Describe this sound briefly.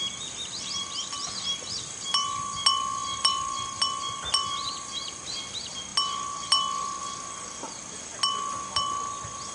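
Japanese glass wind chime (fūrin) ringing in the breeze.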